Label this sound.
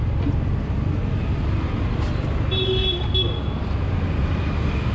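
traffic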